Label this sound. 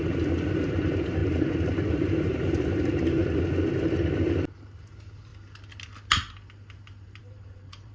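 electric kettle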